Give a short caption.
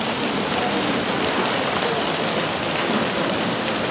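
Heavy rain mixed with hail pouring onto a paved street and parked cars: a dense, steady hiss that keeps going throughout.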